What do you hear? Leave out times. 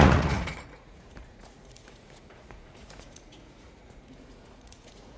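Doors banging shut and other dull thuds: about seven separate impacts with quiet gaps between them.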